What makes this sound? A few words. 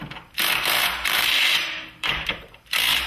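impact driver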